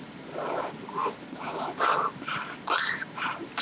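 A person making a run of short, breathy mouth noises, puffs of air through pursed lips, about two a second, beginning about half a second in.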